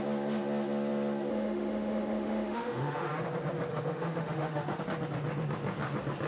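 Ferrari GT race car's V8 engine running at steady revs, close by. About two and a half seconds in it gives way to a single-seater race car's engine, which starts lower, rises a little in pitch, then holds steady as the car drives along the pit lane.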